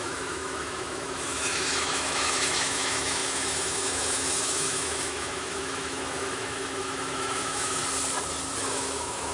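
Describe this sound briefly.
Liquid nitrogen hissing and boiling off as it is poured through a plastic funnel into the infrared microscope's detector dewar, to cool the detector.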